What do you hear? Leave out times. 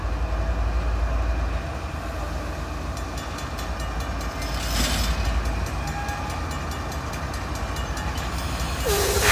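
Two approaching CN diesel freight locomotives rumbling steadily.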